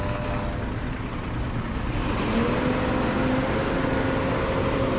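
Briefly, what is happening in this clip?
JCB Fastrac tractor's diesel engine running steadily with a Krone loader wagon hitched.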